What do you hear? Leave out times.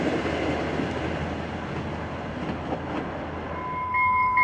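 Bilevel commuter train passing close by, its wheel-and-rail rumble fading away.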